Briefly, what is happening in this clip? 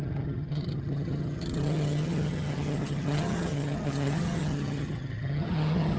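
Side-by-side buggy's engine, heard from the seat, revving up and down over and over as the throttle is worked.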